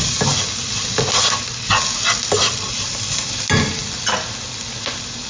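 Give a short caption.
Diced onions and curry spices sizzling in a non-stick frying pan as a slotted wooden spatula stirs and scrapes them, with sharp knocks of the spatula against the pan.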